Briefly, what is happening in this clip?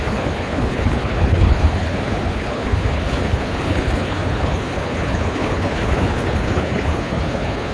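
Sea surf washing and breaking over basalt rocks, a steady rushing noise.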